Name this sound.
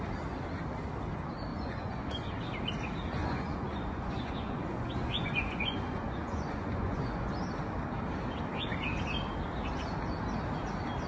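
bird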